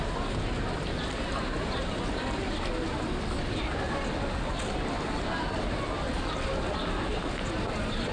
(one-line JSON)
{"title": "cologne, hohe strasse, mittags", "date": "2008-07-08 16:21:00", "description": "shopping atmosphäre mittags auf der einkaufsmeile hohe strasse, schritte, stimmen, boutiquenmusiken\nsoundmap nrw: social ambiences/ listen to the people - in & outdoor nearfield recordings, listen to the people", "latitude": "50.94", "longitude": "6.96", "altitude": "67", "timezone": "Europe/Berlin"}